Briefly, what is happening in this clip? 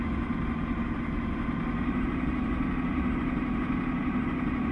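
Large self-built 1:8 scale RC model of a John Deere 9560R tractor pushing sand with its hydraulic front blade: its motor and hydraulic pump run with a steady whine.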